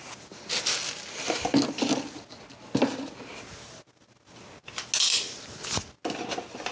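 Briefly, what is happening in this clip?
Cardboard packaging being handled: irregular rustling and crinkling, with a few small knocks on a hard countertop.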